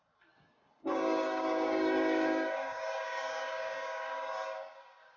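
Locomotive air horn sounding one long blast of about four seconds, a chord of several steady notes whose lower notes drop out partway through. It is a long blast of the long-long-short-long grade-crossing warning sequence.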